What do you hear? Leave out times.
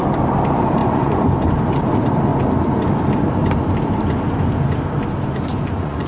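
A car being driven, heard from inside the cabin.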